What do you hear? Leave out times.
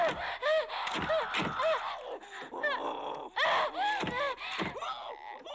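A woman's strained cries and whimpers mixed with a demon creature's growls and snarls, over repeated thuds of a door being shoved against her as she holds it shut.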